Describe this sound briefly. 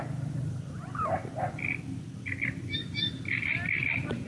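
Frogs calling from the reeds of a marsh river, mixed with distant voices from kayakers out on the water, over a steady low hum.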